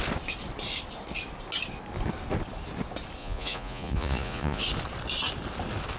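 A metal spatula scraping and stirring dry whole spices (cumin, fenugreek seeds and urad dal) around a large kadai, in repeated uneven strokes with the rustle of the seeds. The spices are being dry-roasted without oil.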